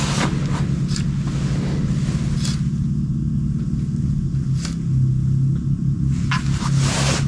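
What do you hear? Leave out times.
A steady low hum with a few light clicks and rustles of clothing and fishing gear being handled.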